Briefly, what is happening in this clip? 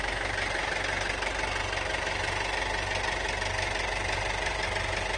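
Yanmar marine diesel inboard engine idling steadily, heard up close in the engine compartment.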